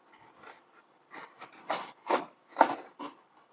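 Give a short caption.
Small cardboard bulb box being opened by hand and an LED bulb in plastic packaging slid out: irregular scrapes and rustles.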